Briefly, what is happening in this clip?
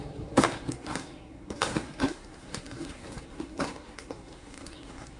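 Hands opening a parcel and handling plastic lure packaging: irregular clicks, taps and crinkles.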